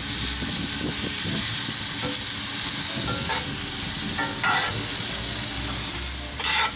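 Chicken, bell peppers and onions sizzling in a hot cast iron skillet as they are stirred, with a steady hiss and a few short, louder stirring strokes.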